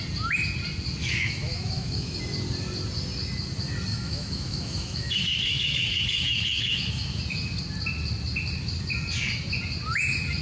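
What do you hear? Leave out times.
Birds calling.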